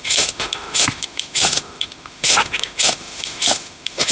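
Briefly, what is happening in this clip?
Dry wood and tinder being worked by hand to start campfires.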